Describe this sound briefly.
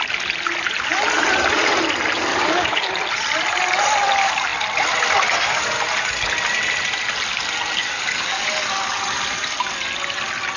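Small stream trickling and running over its bed, with a few sharp clicks now and then.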